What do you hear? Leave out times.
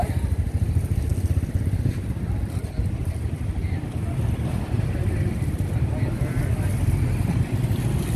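Street traffic.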